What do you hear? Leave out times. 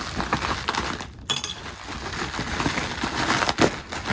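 Plastic mailer bag and inner plastic wrapping crinkling and crackling as hands pull them open.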